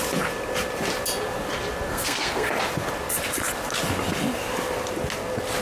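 Young brown bears play-fighting at close range: irregular scuffling with scattered scrapes, clicks and knocks, the sharpest knock a little under two and a half seconds in.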